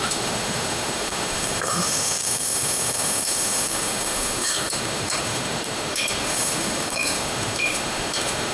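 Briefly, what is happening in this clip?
Metal cooking utensils clinking and tapping against metal cookware, many short ringing taps at irregular intervals.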